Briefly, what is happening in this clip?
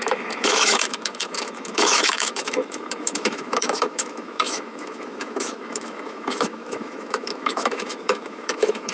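Metal spoon, ladle and fork clinking and scraping against a ceramic baking dish and a frying pan while lasagna layers are spooned and spread, in irregular sharp taps.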